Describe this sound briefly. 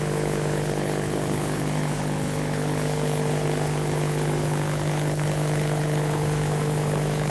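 Steady electrical hum: a low buzzing drone with a stack of overtones that holds one pitch and one level without change.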